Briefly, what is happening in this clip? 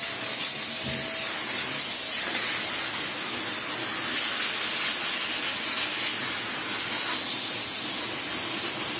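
A vacuum cleaner's hose nozzle sucking fine dust off a Vax Blade 4 cordless vacuum's cyclone and disc filter: a steady hiss of rushing air.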